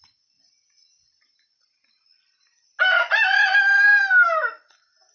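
A rooster crowing once, about three seconds in: a broken start, then a held call of nearly two seconds that falls in pitch at the end.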